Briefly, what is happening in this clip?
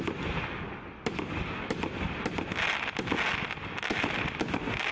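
Mixed-size fireworks cake firing.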